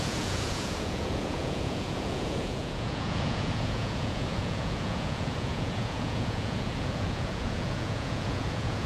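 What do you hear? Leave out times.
Waterfall pouring into its plunge pool: a steady roar of falling water.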